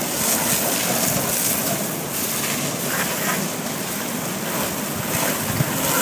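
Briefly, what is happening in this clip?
Low-pressure spray hissing steadily as it strikes wooden clapboard siding and runs onto a corrugated metal roof.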